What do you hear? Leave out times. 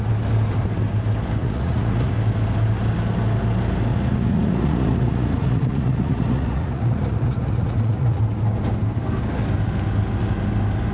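Bajaj auto-rickshaw's single-cylinder engine running steadily under way, heard from inside the open cab.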